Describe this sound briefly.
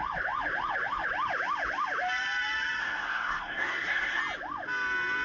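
Rural Fire Service fire truck's siren, heard from inside the cab over engine and road noise.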